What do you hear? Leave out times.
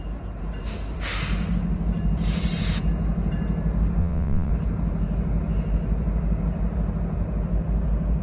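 Union Pacific diesel freight train.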